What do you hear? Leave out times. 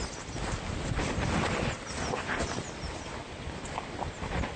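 Footsteps of boots tramping along a wet, muddy track, a steady run of soft thumps, mixed with cloth rustling close to the microphone.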